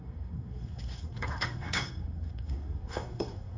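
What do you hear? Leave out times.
Hand screwdriver working a screw out of an old wooden chair frame: scattered clicks, knocks and scrapes of metal on wood as the chair is handled and the driver turns.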